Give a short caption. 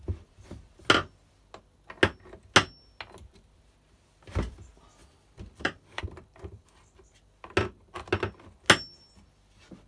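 Scattered clicks, knocks and clinks of hand tools and metal parts as a chainsaw's side cover and bar and chain are taken off.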